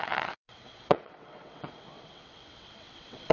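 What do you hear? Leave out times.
Fireworks going off in dense, rapid volleys of sharp pops and bangs with crackling stretches.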